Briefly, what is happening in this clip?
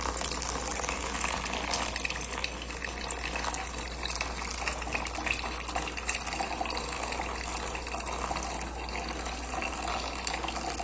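Water pouring steadily into a paper coffee filter.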